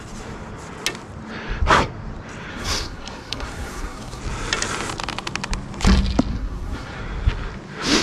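A bow being shot: a sharp thump from the string's release about five and a half seconds in is the loudest sound. Lighter knocks, clicks and rustles of handling the bow and arrows come before it.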